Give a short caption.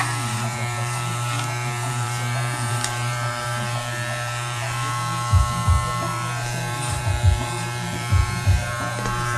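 Electric dog grooming clippers buzzing steadily as they clip a miniature schnauzer's coat around the head and neck. Irregular low bumps from the clippers being handled and moved against the dog come and go.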